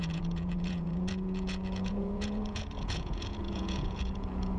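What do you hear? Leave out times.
Porsche 911 GTS's flat-six engine heard from inside the cabin while driving, over steady road noise. Its note climbs in pitch under throttle and falls back several times.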